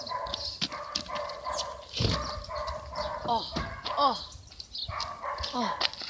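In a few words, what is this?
animal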